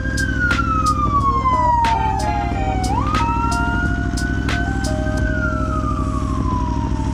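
Ambulance siren wailing: a tone that rises, holds, then slides slowly down, twice over. Underneath is the steady low running of an Aprilia Tuono V4 motorcycle engine. Both cut off abruptly near the end.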